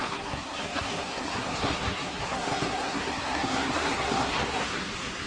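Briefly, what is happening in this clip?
Wind rushing over the microphone of a motorcycle moving at speed, with the bike's road noise underneath.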